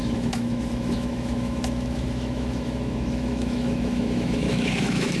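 Car engine running with a steady hum, heard from inside the car, with two faint clicks about half a second and two seconds in.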